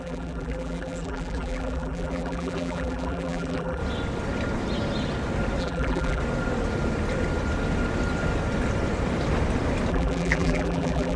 Rue Charles Marionneau, Bordeaux, France - The brutalist showpiece 01
Mériadeck is the “post-apocalyptic” concrete district of Bordeaux.
It was built in the 1960’s, wiping out a former working-class neighborhood that had become unhealthy.
It is part of the major urban renewal programs carried out after the Second World War in France that embraced the concept of urban planning on raised concrete slabs from the 1950s